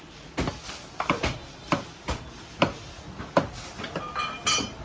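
Heavy butcher's cleaver chopping and hacking through a beef leg on a wooden chopping block: irregular sharp knocks, roughly two a second.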